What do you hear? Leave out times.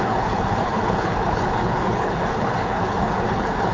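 Steady road and engine noise inside a car's cabin while driving at speed on an open road, mostly tyre rumble and wind with no change in engine pitch.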